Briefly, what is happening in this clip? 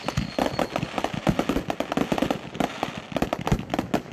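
Professional fireworks display in a dense, unbroken barrage: aerial shells and ground-fired devices going off in rapid succession, a constant run of bangs and crackling.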